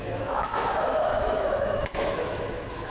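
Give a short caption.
Badminton rally.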